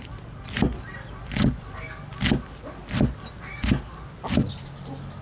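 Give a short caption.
Cleaver chopping pickled bok choy on a wooden chopping board.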